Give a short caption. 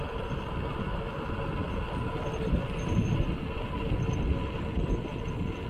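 Steady rumble of a 26-inch mountain bike rolling on a concrete road: tyre and frame vibration.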